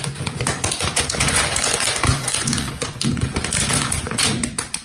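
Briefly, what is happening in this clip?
Dry large-leaf green tea rustling and crackling as it is handled and dropped into a teapot's metal infuser, in stretches of dense fine ticks with short pauses between.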